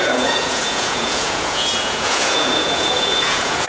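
Indistinct murmur of a crowd over steady room noise, with a thin high-pitched tone that comes and goes.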